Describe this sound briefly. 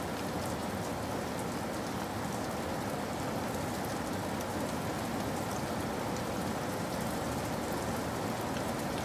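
Steady rain falling, an even hiss with fine ticks of single drops through it.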